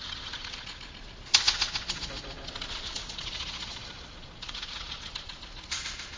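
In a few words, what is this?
keyboard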